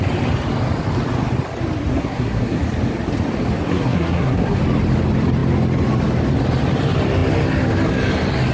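Street traffic rumbling steadily, with a vehicle engine humming close by from about halfway through and growing louder toward the end.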